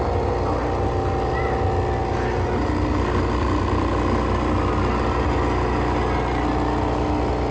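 Nescafé Dolce Gusto capsule coffee machine running its pump with a steady buzz while it brews, pushing hot water through a capsule into a cup.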